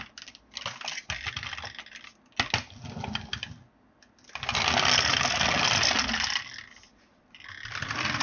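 Plastic wheels of a small toy skateboard carrying an action figure, rolling over a ridged brick-pattern play surface as it is pushed back and forth. There are short runs at first, a sharp click about two and a half seconds in, then two longer, louder runs, the loudest from about four and a half to six and a half seconds in.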